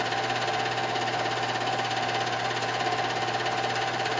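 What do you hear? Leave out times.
Film projector running steadily: a continuous mechanical whir with a constant hum, unchanging throughout.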